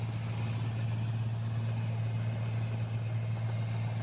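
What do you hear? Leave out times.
New Holland 1545 combine harvester's diesel engine running steadily as the machine travels along a road: a loud, constant low drone that stays even throughout.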